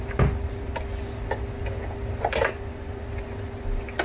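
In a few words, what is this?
instrument cluster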